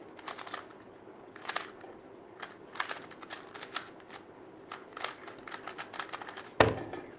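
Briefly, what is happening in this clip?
2×2 speed cube being turned fast.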